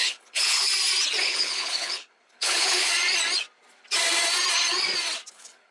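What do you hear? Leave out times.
Power sanders sanding a green maple bowl on the lathe: a right-angle disc sander runs in four short stretches with a steady whine, each starting and stopping abruptly.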